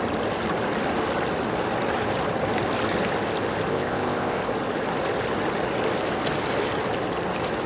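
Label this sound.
water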